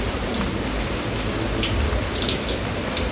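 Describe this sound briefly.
Rain falling, a steady hiss with scattered drops ticking irregularly close by.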